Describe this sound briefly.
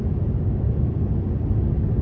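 Steady low rumble inside the cabin of an Airbus A350-900 descending on approach: engine and airflow noise heard through the fuselage, from a seat over the wing.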